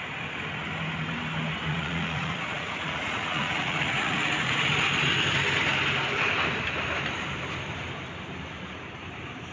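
City bus engines running with road and traffic noise at a bus terminal. The noise swells to its loudest around the middle, as a vehicle passes close, then eases off.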